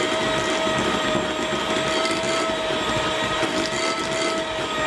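Electric hand mixer running with a steady whine, its twin beaters churning thick cake batter in a glass bowl as the remaining flour is mixed in.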